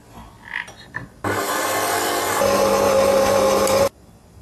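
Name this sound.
electric mixer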